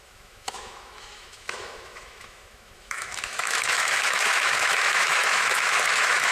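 Two sharp tennis-ball strikes about a second apart, then the crowd breaks into applause about two and a half seconds in, and the clapping keeps going loud.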